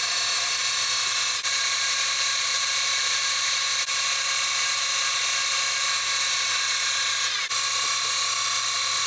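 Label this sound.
lathe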